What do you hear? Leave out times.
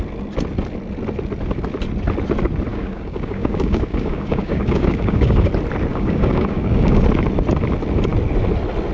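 Trek Fuel EX 5 full-suspension mountain bike being ridden along a rough dirt trail: steady tyre noise with many quick rattles and knocks from the bike over bumps.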